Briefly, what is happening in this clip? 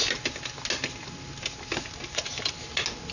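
Irregular sharp clicks and taps of a desktop hard drive being handled in its plastic mounting bracket and screwed in with a screwdriver, a few of them louder than the rest.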